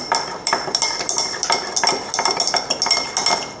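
Metal spatula clinking and scraping against the inside of a glass beaker, a quick irregular run of ticks with a ringing glass tone, as copper(II) oxide powder is stirred into hot sulfuric acid.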